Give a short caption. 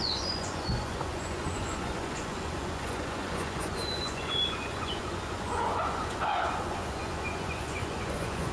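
Common ravens calling in scattered bursts.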